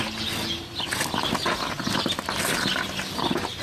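A calf's hooves and a man's boots stepping and scuffing on gravel in play, a run of irregular short crunches starting about a second in.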